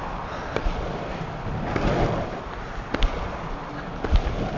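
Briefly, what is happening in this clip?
Longboard wheels rolling over rough pavement and asphalt.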